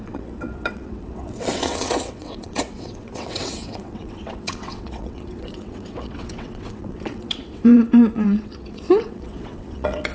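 Close-miked eating of ramen noodles: several short slurps and chewing, with sharp clicks of chopsticks against a ceramic bowl now and then. About seven and a half seconds in comes a short hummed sound, the loudest moment.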